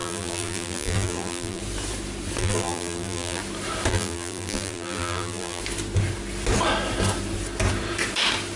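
Hands working a sticky ball of bread dough on a wooden worktop: a scattered series of short knocks and pats, about eight, as dough and palms meet the wood. The loudest comes a little over half a second in.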